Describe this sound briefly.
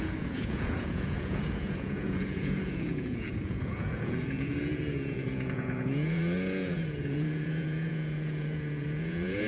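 Yamaha snowmobile engine running under way, its pitch rising and falling with the throttle over a steady rush of noise.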